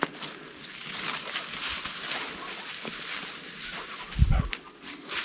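Footsteps pushing through forest undergrowth: leaves rustling and twigs snapping and crackling, with a dull heavy thump about four and a half seconds in.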